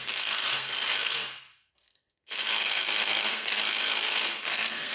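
Cordless mid-torque impact wrench hammering on an LS V8's crank pulley bolt, torqued to 240 ft-lb, to break it loose: two long bursts with a short pause about two seconds in. The wrench struggles a little before the bolt comes off.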